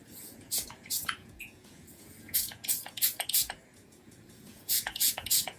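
Small pump spray bottle of soothing scalp spray being spritzed onto the scalp: about ten short hissing sprays, singly and in quick little clusters.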